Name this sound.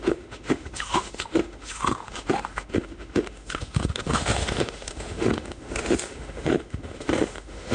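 ice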